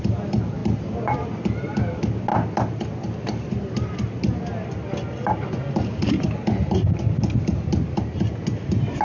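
Small knife cutting through a half muskmelon held in the hand, giving irregular sharp clicks and taps, a few of them louder.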